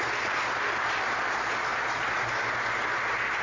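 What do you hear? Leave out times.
Audience applauding; the clapping holds steady.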